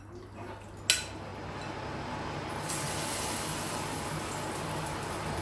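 Pumpkin and gram-flour pakora batter shallow-frying in hot oil in a frying pan: a sharp clink about half a second in, then steady sizzling as spoonfuls of batter go into the oil.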